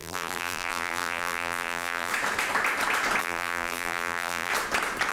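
Audience applauding: many hands clapping at once, starting just after the start and holding steady.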